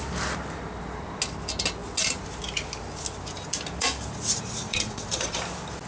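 1/8-inch pop rivets being set with a pop riveter in a sheet-metal oil-filter casing: scattered sharp metallic clicks and snaps, the loudest about three and a half seconds in.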